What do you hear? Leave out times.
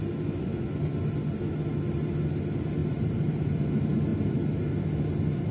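Jet airliner's engines heard from inside the cabin, a steady hum with a low, even tone.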